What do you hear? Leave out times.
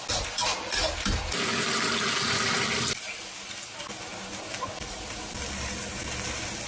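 Cooking sounds from a wok and steel tray: metal utensils clinking over frying and sizzling.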